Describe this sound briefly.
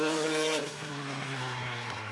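A rally car's engine revved hard at a standstill: a run of quick throttle blips, a climb.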